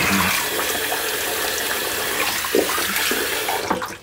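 Bathroom tap running steadily into a sink, then shut off about three and a half seconds in, with a light knock shortly before.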